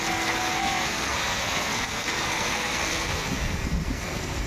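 Heavy storm rain pouring in strong wind: a steady rushing downpour, with gusts buffeting the microphone from about three and a half seconds in.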